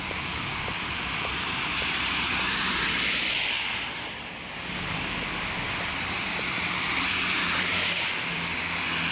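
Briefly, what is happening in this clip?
City traffic on rain-wet roads.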